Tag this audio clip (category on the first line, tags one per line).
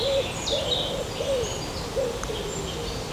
Sound effects > Animals
Bird
Birdsong
Singing
Woodland